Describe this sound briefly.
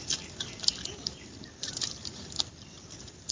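People chewing food close to the microphone, with irregular short crunches and mouth clicks.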